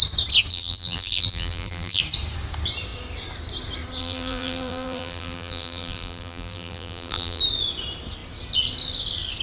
near a bee best, passengers waklking by in the distance, birds, a plane flies by
soundmap international: social ambiences/ listen to the people in & outdoor topographic field recordings